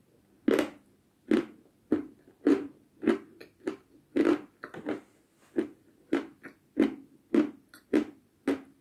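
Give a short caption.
Pieces of chalk bitten and chewed close to the microphone.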